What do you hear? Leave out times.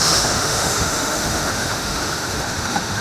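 Wind rumbling on the microphone over a steady hiss from a live-steam garden-scale LMS Black 5 locomotive running with its train.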